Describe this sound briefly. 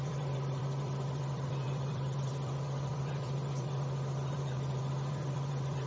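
Helicopter in steady cruise flight, heard from inside the cabin: a loud, unbroken drone of engine and rotors with a strong low hum.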